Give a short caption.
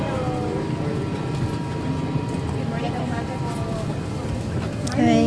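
Steady hum inside an airliner cabin, with passengers' voices chattering over it.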